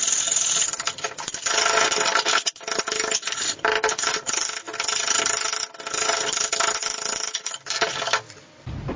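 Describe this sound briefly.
Screwdriver tip scraping a white crusty deposit out of the inside corners of a bare metal lamp housing. It makes a gritty metal-on-metal scratching with rapid clicks, over a faint steady ring from the metal, in long runs with brief pauses.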